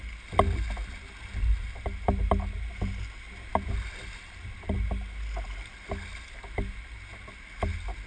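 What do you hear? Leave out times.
Choppy sea water slapping and splashing against a fishing kayak's hull and outrigger floats.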